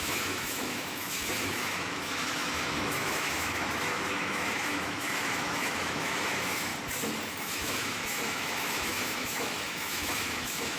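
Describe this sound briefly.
Automatic reinforcing wire mesh welding machine running: resistance welds firing across the steel mesh as it advances. The noise is loud, dense and steady, with rapid repeated clicks.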